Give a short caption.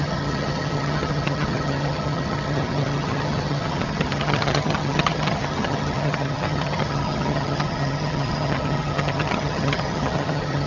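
Helicopter running steadily in flight, heard from on board: a loud, even low drone from the rotor and engine, with a constant whine over it.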